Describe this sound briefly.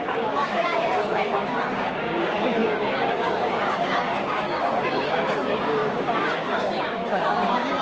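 Several people talking at once: steady overlapping chatter with no single clear voice standing out, in a reverberant hall.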